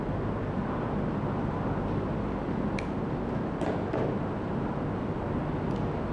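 Steady background hiss with a few light clicks and taps from handling a smartphone and its charging cable, the loudest pair about three and a half seconds in.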